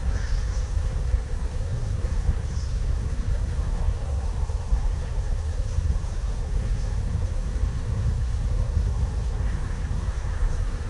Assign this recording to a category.
Soundscapes > Nature